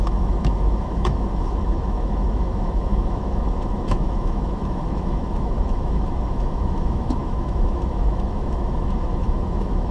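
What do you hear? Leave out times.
Steady low engine and road noise of a car in slow traffic, heard from inside the cabin.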